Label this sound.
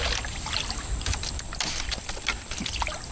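kayak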